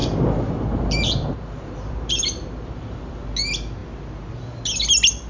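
Caged lovebirds giving short, high-pitched calls, about one every second and a bit, five in all, the last a longer, harsher call about four and a half seconds in. A low rumble underneath stops about a second in.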